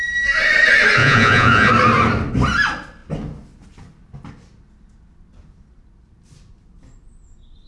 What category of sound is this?
Sound effects > Animals